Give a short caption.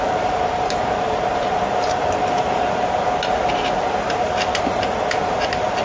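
Fingernails picking at the backing liner of double-sided tape on a metal mount plate.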